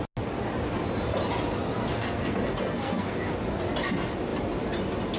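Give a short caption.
Busy buffet-restaurant din: a steady low rumble of crowd chatter and room hum, with a few light clicks of metal tongs on steel serving trays.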